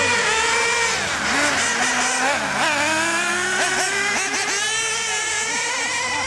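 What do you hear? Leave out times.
Several nitro-powered 1/10 and 1/8 scale RC cars racing. Their small glow engines run at a high pitch, revving up and falling back over and over as they accelerate and brake around the course, with several engine notes overlapping.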